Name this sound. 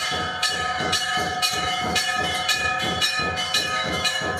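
bell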